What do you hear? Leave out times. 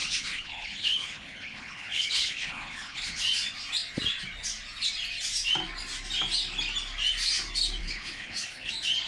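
Budgerigars chattering: a dense, unbroken run of short, overlapping chirps.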